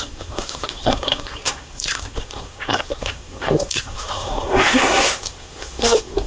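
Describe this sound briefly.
Chewing and mouth sounds of someone eating a large custard-cream-filled doughnut: many small wet clicks and smacks, with a few longer, louder stretches of eating noise scattered through.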